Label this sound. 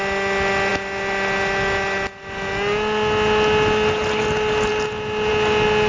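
model aircraft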